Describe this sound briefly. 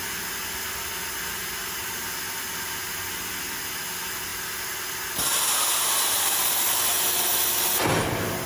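Industrial vacuum-forming machine running through a cycle.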